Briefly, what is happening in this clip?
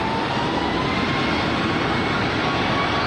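Fixed-wing aircraft engines running loudly and steadily.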